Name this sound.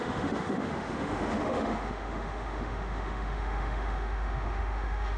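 passing train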